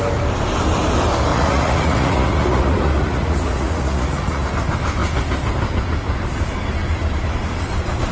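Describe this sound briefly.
Long BNSF freight train of open-top freight cars rolling past at speed: a steady loud rumble of steel wheels on rail with rhythmic clickety-clack over the rail joints.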